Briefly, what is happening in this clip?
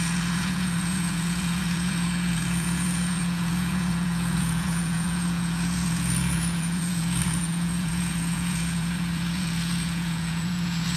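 TAMCO S7000 combine harvester's Isuzu 6HK1 six-cylinder diesel running steadily under load while harvesting corn: a constant low drone.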